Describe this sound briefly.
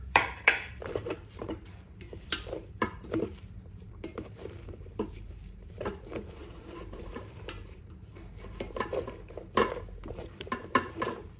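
A utensil stirring and scraping in a metal cooking pot, with frequent irregular clinks against the pot.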